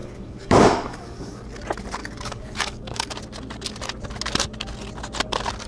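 Pillsbury crescent roll can bursting open with one sharp pop about half a second in. Then soft crinkling and light clicks as the raw dough sheet is unrolled and pulled apart on parchment paper.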